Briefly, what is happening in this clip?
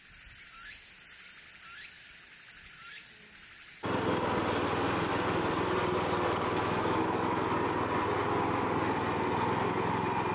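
A small engine running steadily.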